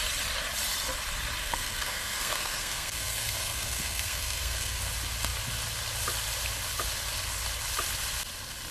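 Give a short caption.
Tri-tip steaks sizzling in a cast-iron skillet over a campfire: a steady frying hiss.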